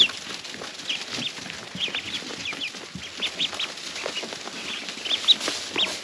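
A group of ducklings peeping: many short, high peeps, several a second and overlapping, some falling and some rising in pitch.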